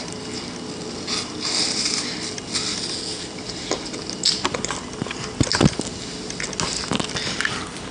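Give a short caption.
A toddler biting and chewing a whole raw apple: soft, wet crunching.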